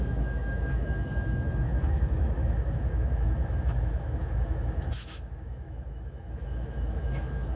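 Three CN diesel-electric locomotives (a C44-9W, an ES44DC and an SD70I) rumble past as they pull away over a level crossing, with a faint steady high tone over the engines early on. A sharp crackle comes about halfway through, after which the rumble is quieter.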